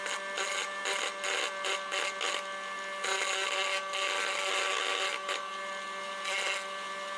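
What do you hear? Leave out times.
A few sharp snaps as support material is broken off a 3D-printed plastic part by hand.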